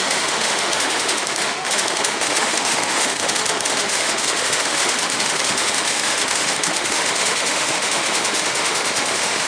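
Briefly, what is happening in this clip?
Many automatic rifles fired into the air in celebration.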